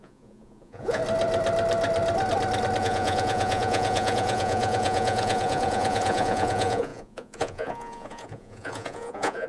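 Pfaff Quilt Ambition 630 electric sewing machine sewing a straight-stitch seam: it starts about half a second in, runs at a steady speed with a held humming tone for about six seconds, then stops. A few light clicks follow as the work is handled at the machine.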